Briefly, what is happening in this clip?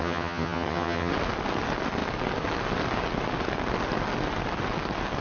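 Steady light rain falling on a clear plastic umbrella canopy.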